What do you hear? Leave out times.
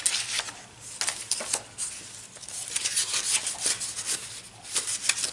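Paper rustling and rubbing as hands slide a card out of a paper coin envelope in a handmade junk journal and tuck it back, with many small irregular crinkles and taps.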